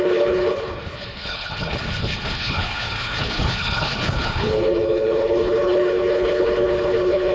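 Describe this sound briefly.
Southern Railway No. 401 steam locomotive's chime whistle sounding a chord of several notes in four blasts: long, long, short, long. That is the standard grade-crossing signal. Between the blasts and after them, the running noise of the moving train.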